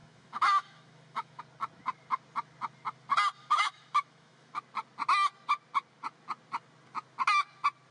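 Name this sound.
chicken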